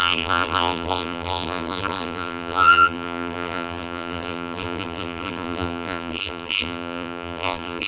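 Rhesus macaques: a short rising squeak at the start and another about two and a half seconds in, scattered light clicks, then three sharp short bursts in the last two seconds. A faint steady hum sits beneath.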